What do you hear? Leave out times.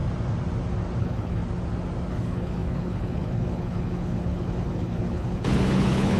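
Steady low hum of a large ferry's machinery and funnel exhaust under a broad rushing noise on the open deck.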